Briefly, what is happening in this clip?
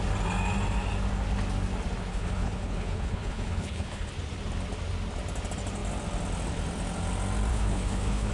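Road traffic on a rain-soaked, waterlogged street: vehicle engines and tyres on wet road under a steady low rumble.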